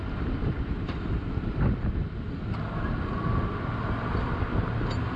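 Strong wind buffeting the camera microphone in a steady low rumble, with a vehicle engine running underneath and a few faint ticks.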